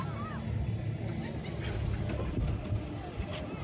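A steady low engine hum under distant crowd chatter, with a brief knock near the middle.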